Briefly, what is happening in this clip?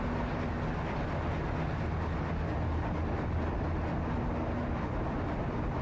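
Container ship engine room machinery running: a loud, steady din of diesel engines and pumps with a deep hum underneath.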